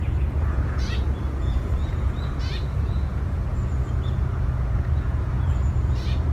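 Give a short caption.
Wild birds calling in the riverside trees.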